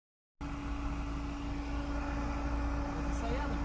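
Steady car cabin noise heard from inside a slowly moving car: the engine running with a low hum and a single steady tone over it, setting in abruptly about half a second in.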